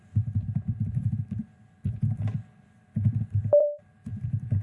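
Typing on a computer keyboard in quick bursts of keystrokes with short pauses between them. A brief beep, the loudest sound, comes about two-thirds of the way through.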